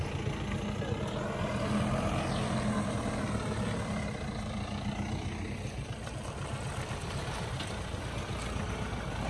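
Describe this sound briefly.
Tata 407 4x4 light truck's diesel engine running as the loaded truck creeps past close by on a muddy road.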